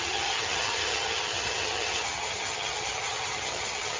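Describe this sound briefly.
Sawmill saw running and cutting timber.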